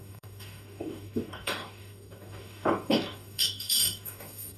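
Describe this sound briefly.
Glass tea glasses clinking against each other and a metal tray.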